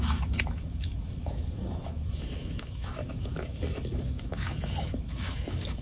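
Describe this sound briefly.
Close-up biting and chewing of powdery ice: an irregular run of soft crunches and crackles, with a metal spoon scooping in an enamel bowl. A steady low hum runs underneath.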